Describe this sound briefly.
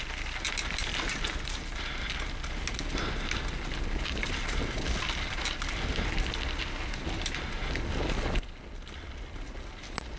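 Mountain bike riding over a rough dirt singletrack: a continuous rattle and rumble of tyres, frame and chain with many small clicks and knocks.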